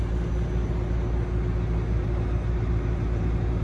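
Semi-truck diesel engine and road noise heard from the cab while driving on the highway: a steady low drone with a constant hum.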